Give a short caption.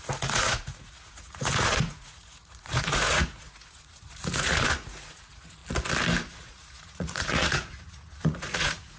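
Chef's knife roughly chopping a bunch of fresh mint on a wooden cutting board.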